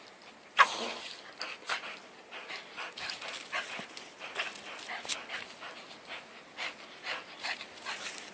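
A Boxer and a Boston Terrier playing in deep snow: quick panting and huffing breaths throughout, with one loud, sharp dog vocalisation about a second in.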